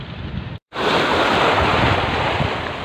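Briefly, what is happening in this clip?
Wind buffeting the microphone.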